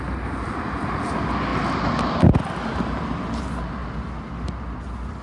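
BNSF coal train with an SD70MAC locomotive rolling past, a steady low rumble of wheels and hopper cars. A passing road vehicle swells up over it, and a brief, very loud low thump comes about two and a half seconds in.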